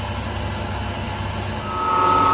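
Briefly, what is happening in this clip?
Lab room tone: a low steady rumble.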